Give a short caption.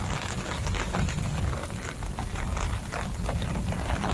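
Heavy rain falling, a steady hiss over a strong low rumble.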